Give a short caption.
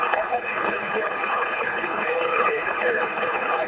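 Drake R8 communications receiver's speaker giving steady shortwave static confined to a narrow voice band, the open channel between transmissions, with weak, unreadable voice traces in the noise at times.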